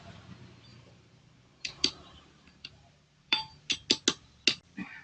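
Sharp metallic clicks and taps of a long steel rod against steel engine parts in a motorcycle crankcase while the oil pump's driven gear is fitted: two about one and a half seconds in, then a quick run of about eight more near the end.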